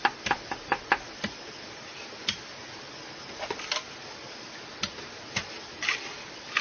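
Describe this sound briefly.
Kitchen knife chopping green onions on a round chopping board: scattered knocks.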